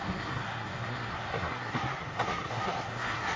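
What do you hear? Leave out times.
Passenger train running at speed, heard from aboard: a steady rumble and rush of wheels on rail, with irregular clicks as the wheels cross rail joints.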